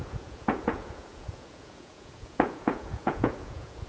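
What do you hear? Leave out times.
Distant fireworks display: a string of sharp bangs from shells bursting, about fourteen of them, many coming in quick pairs.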